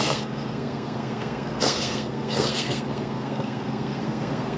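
A man slurping ramen noodles off chopsticks in three short, noisy sucking slurps: one at the start, then two close together about two seconds in. A steady low hum sits beneath.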